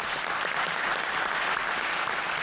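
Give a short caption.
Audience applauding.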